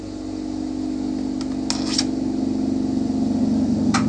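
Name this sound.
motor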